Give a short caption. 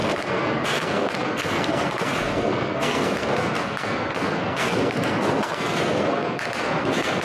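Sustained heavy gunfire from machine guns and rifles in urban combat.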